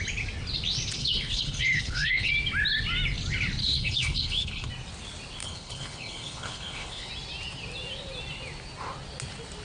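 Songbirds chirping and singing in woodland, many short quick calls, busiest in the first half and thinner later, over a low rumble that fades about halfway through.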